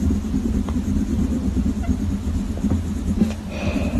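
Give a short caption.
Graphite pencil shading on paper: a steady scratching of quick strokes.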